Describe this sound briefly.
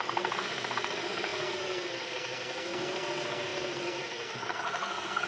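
Electric drill boring through a square steel tube, the motor running loud and steady under load with its pitch wavering up and down.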